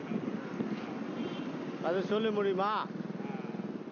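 Street traffic: a motor vehicle engine running close by, a steady low rumble, with a man's voice speaking briefly in the middle.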